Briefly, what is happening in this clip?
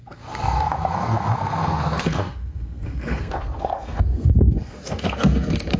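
Toy police cars, plastic and diecast, being handled in a cardboard box: many irregular clicks, knocks and rattles as they touch each other and the box, with rustling between.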